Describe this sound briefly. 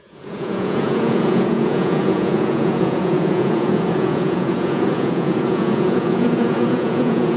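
Bees buzzing.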